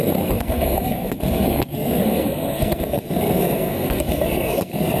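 Fireworks bursting overhead: about half a dozen sharp bangs, spread irregularly, over the steady murmur of a large crowd.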